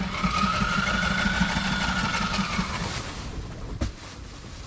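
Industrial sewing machine running as it stitches sail cloth: a fast low rattle with a motor whine that rises and falls for about three seconds, then it stops, with a click about four seconds in and another near the end.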